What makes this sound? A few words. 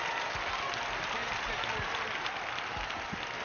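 crowd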